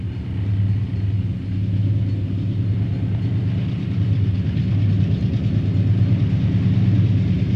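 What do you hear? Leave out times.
Santa Fe diesel locomotives pulling a freight train under heavy load, their engines giving a steady low drone that grows louder as the train approaches.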